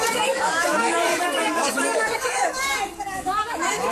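Overlapping chatter of a group of people talking at once, with a brief lull about three seconds in.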